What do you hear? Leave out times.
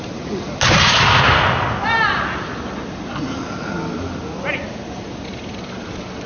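Two black-powder musket shots fired with blanks.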